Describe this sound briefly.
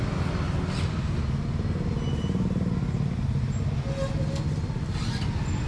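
Street traffic: motorbike and car engines running close by, a steady low rumble.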